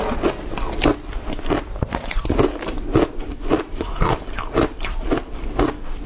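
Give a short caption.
Close-miked crunching and chewing of shaved ice coated in matcha and milk powder.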